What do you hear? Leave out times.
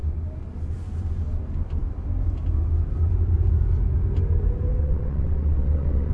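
Inside the cabin of a Jaguar I-PACE electric car.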